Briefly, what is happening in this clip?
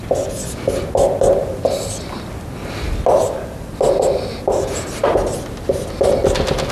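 Dry-erase marker squeaking and scratching on a whiteboard as an equation is written out, in many short, irregular strokes.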